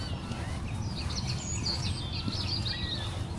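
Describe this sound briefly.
Many small songbirds chirping and calling in short, scattered notes over a steady low rumble of background noise.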